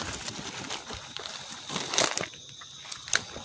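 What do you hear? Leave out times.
Dry grass and leaves rustling and crackling, with sharp clicks, as a shot white-breasted waterhen is grabbed and pulled up by hand.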